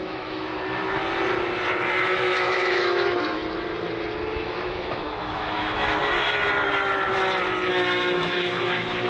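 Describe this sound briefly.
Porsche 911 GT3 Cup race cars' flat-six engines at full throttle, passing in several loud swells. The engine pitch climbs and drops again and again through the gear changes.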